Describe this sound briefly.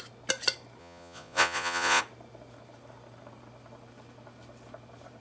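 Metal spoon scraping and knocking tuna out of a tin can over a skillet.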